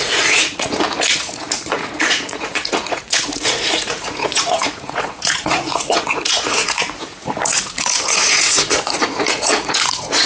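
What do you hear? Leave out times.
Crispy breaded fried chicken being bitten and chewed: crunching of the crust mixed with wet chewing, as dense irregular crackles that keep going.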